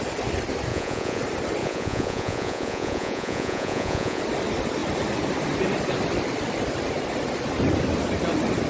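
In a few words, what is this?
boat motor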